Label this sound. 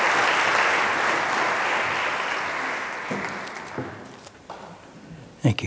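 applause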